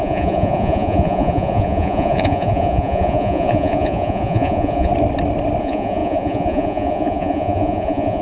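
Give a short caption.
Steady rush of wind and tyre noise from a bicycle riding on asphalt, picked up by a handlebar-mounted camera.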